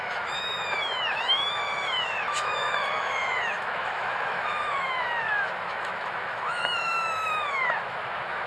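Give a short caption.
Kitten mewing.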